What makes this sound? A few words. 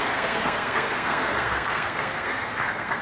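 applause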